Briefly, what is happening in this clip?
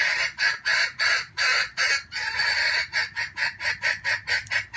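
Junglefowl cackling in two runs of rapid, harsh, repeated calls.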